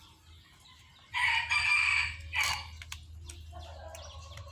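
A rooster crows once, a harsh call of about a second and a half starting about a second in, followed by a fainter wavering call near the end.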